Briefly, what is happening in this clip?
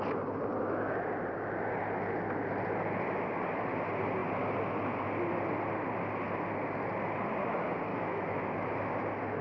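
Blizzard wind blowing steadily, swelling and easing in slow gusts.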